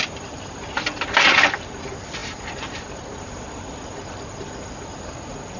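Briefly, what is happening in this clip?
Machete and wooden strikes on bamboo poles: irregular sharp chops and knocks, some in quick runs. Under them, a steady high insect buzz.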